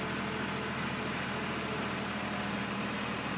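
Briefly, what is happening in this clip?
Eicher 555 tractor's diesel engine running steadily.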